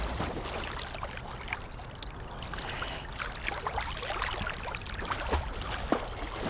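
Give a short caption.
Lake water lapping and sloshing right at the microphone, which sits at the surface of choppy water, with irregular splashes throughout over a steady low rumble.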